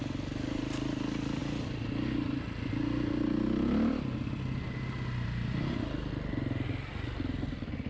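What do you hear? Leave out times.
A motor vehicle's engine running continuously, its revs rising and falling several times.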